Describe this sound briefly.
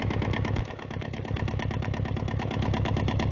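Yanmar 2GM20 two-cylinder marine diesel engine running steadily while being test-run after a service, a fast, even chug of firing pulses.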